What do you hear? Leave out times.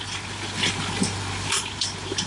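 Mahindra tractor's diesel engine running steadily while its AgriBULL backhoe bucket digs into a pile of broken bricks and stone, with repeated clatters and knocks of rubble against the bucket.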